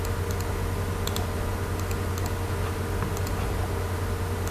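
Sparse computer mouse clicks, a few short sharp clicks spaced irregularly, over a steady low hum.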